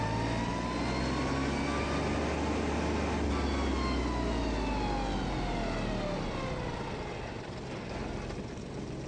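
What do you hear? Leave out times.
Kubota B2401 compact tractor's three-cylinder diesel engine pulling away from a start in third gear high range.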